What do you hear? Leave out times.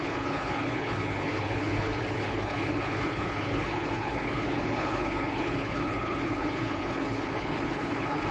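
UTB Universal 650 tractor's four-cylinder diesel engine running steadily under load while pulling a combinator (seedbed cultivator), heard from the driver's seat.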